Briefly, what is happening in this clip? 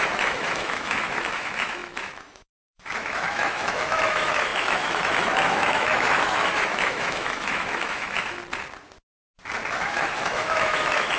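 Crowd applauding, with a few voices calling out over the clapping.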